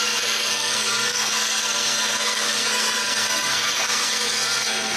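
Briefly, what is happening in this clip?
Bench band saw running and cutting a curve through a wooden board.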